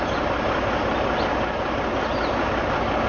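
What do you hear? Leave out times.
Semi truck's diesel engine idling close by, a loud, steady, unbroken running noise with a faint hum.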